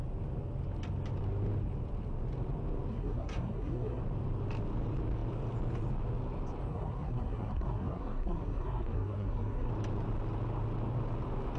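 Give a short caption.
Car driving on the road, heard from inside the cabin.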